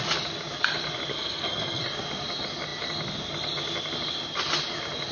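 Insects trilling steadily at a high pitch, cricket-like, with a few faint short clicks.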